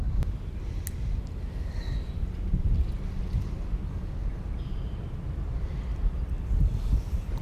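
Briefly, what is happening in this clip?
Wind buffeting the microphone.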